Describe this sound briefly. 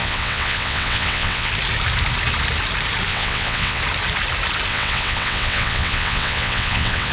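Garden koi-pond waterfall and brook: water rushing and splashing steadily, with a deep low rumble underneath.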